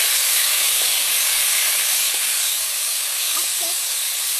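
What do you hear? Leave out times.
Food frying in a pan.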